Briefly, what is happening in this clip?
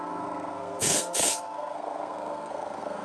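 Toshiba Bebicon air compressor running steadily: its electric motor belt-drives the piston pump with an even mechanical drone.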